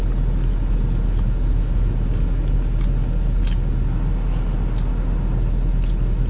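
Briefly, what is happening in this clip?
Steady low hum of a car's idling engine, heard from inside the cabin, with scattered small clicks of chewing and biting into fried food.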